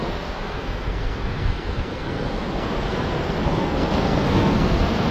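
Waves breaking and washing up a pebble shore, with wind buffeting the microphone. The surf swells a little louder about four seconds in.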